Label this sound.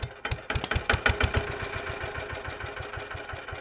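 diesel engine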